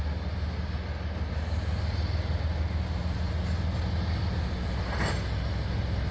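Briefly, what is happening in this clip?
Loaded open-top gravel hopper cars of a freight train rolling slowly past, making a steady low rumble, with two brief sharp clicks from the wheels.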